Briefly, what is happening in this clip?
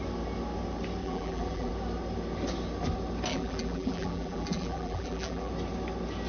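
Steady hum of a nebulizer running, delivering medicated mist into a cat's hospital cage, with a handful of sharp clicks.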